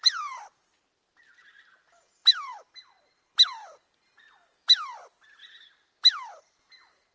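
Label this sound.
squirrel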